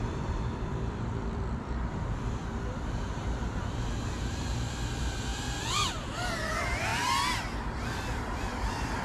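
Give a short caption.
GEPRC Cinelog 35 FPV drone's motors whining at a distance, the pitch rising and falling as the throttle is worked, over a steady low rumble.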